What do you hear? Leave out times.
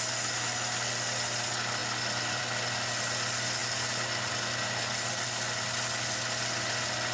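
Professional billiard cue lathe running steadily with a constant low hum, spinning a cue shaft while 400-grit sandpaper is held against the tip and ferrule to blend them flush. A high sanding hiss rises and falls in stretches over the motor sound.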